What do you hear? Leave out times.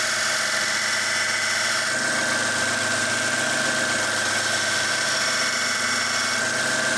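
Bench belt sander running with a coarse conditioning belt, sanding a stacked leather hammer handle: a steady motor hum with a constant high whine, its texture shifting a little as the handle is worked against the belt.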